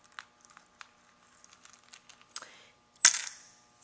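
Dried beans rattling and clicking in a plastic tub as a hand with tweezers digs through them for buttons. A series of small light clicks, then one much louder sharp clack a little after three seconds in.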